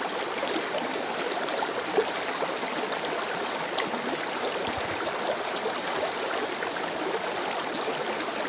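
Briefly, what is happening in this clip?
Shallow mountain stream running over stones and pebbles.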